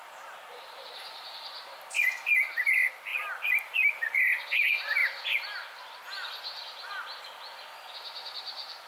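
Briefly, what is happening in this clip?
Grey-backed thrush singing.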